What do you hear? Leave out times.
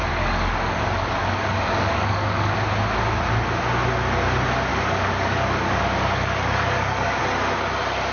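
JR Hokkaido KiHa 183 series 'Crystal Express' diesel multiple unit pulling out along the platform, its diesel engines running under power as the cars roll past.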